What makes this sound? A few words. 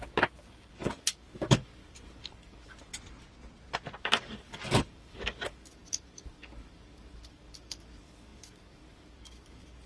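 metal parts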